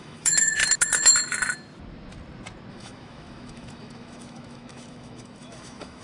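A small metal bell rung in a quick trill of strikes lasting about a second, starting half a second in, with bright ringing tones.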